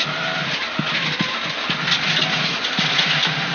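A Mitsubishi Lancer Evolution X rally car's turbocharged four-cylinder engine running at a steady pitch, heard from inside the cabin over tyre and gravel noise, with a few short knocks.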